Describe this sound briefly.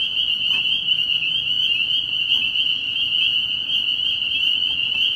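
A dense chorus of pond frogs calling: many high-pitched notes overlapping into one steady, unbroken din.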